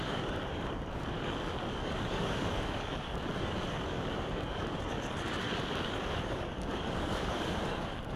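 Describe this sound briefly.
Wind rushing over the onboard camera of an RC plane in flight: a loud, steady rush of air noise.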